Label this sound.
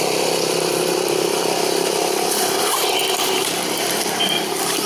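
vehicle engine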